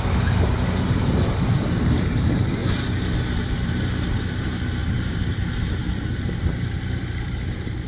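Leyland 272 tractor's four-cylinder diesel engine running steadily under load while pulling a wheel rake, growing fainter toward the end as the tractor moves away.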